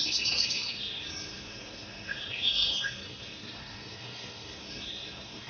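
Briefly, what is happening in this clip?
Birds chirping and calling in short high-pitched phrases that come and go, over a steady background hiss.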